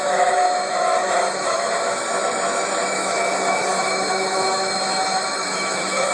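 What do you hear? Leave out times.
A four-spindle, 4-axis rotary CNC router running, its spindles carving four wooden blanks turned on rotary chucks: a steady whine over cutting noise.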